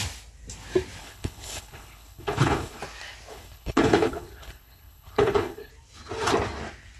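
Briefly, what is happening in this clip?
A series of irregular knocks, clatters and scrapes of objects being handled, about a dozen short sounds spread unevenly.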